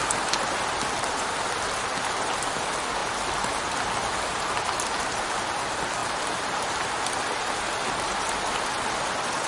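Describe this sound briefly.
Steady rain falling, an even hiss with occasional sharper ticks of single drops.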